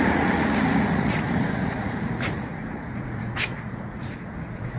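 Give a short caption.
Road traffic.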